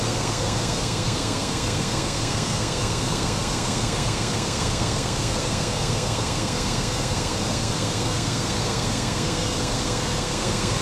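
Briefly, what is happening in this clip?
Steady rushing noise of the cooling blowers and equipment in the machine room of a DRG class E 94 electric locomotive under way, with a faint steady hum running through it.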